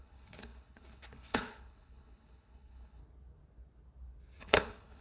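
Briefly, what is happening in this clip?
Tarot cards handled one at a time in a hand-held deck.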